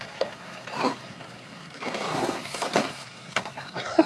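Brushless-powered RedCat Volcano RC monster truck driving over loose dirt and grit, its tyres scrabbling and throwing dirt, loudest for about a second in the middle, with a few sharp clicks and knocks near the end.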